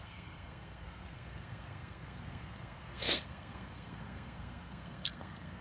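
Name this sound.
monkey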